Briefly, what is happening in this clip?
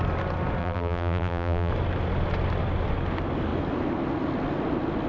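Fire engines running steadily, their pumps feeding hose and master streams: a constant mechanical din.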